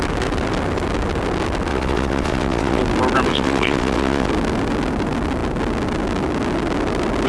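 Steady, low rumbling roar of an Atlas V rocket in powered ascent, driven by its RD-180 main engine and a single solid rocket booster.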